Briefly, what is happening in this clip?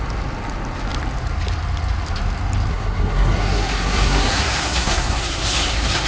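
Dump truck engine running steadily while the truck stands with its bed raised after tipping a load of gravel.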